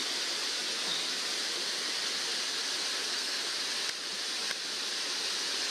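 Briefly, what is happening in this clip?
Mountain torrent rushing over rocks, a steady, dense roar of water.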